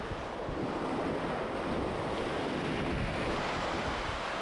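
Small waves washing onto a sandy beach, with wind buffeting the microphone. The wash swells a little past the middle.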